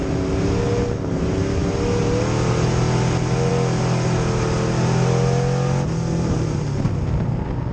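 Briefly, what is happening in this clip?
A Bomber-class dirt-track race car's engine heard from inside the cockpit. It revs up under throttle and falls back off several times in a repeating rise and drop of pitch, as it accelerates and lifts around the track.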